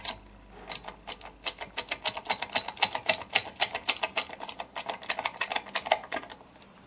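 Socket ratchet wrench clicking quickly and evenly, several clicks a second, as a bolt on a drum-brake backing plate is backed out once the socket has finally gripped. The clicking stops near the end.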